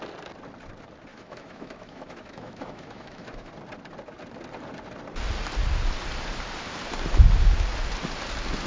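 Steady rain falling on a car roof, heard from inside the car. It is faint for the first half, then becomes suddenly louder and even about halfway in, with a couple of low thumps.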